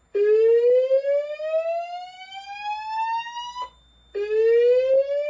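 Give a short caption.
Notifier DVC voice-evacuation fire alarm sounding its slow whoop alert tone through a fire-alarm speaker.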